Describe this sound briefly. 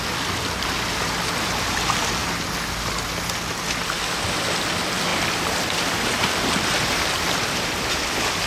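Steady low hum of a large cruise ship's machinery passing close by, over a constant wash of water and wind.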